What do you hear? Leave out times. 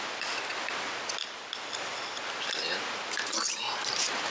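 Handling noise from a circuit board and a transformer's wire leads being moved about by hand.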